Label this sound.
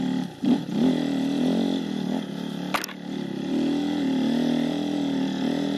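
dirt bike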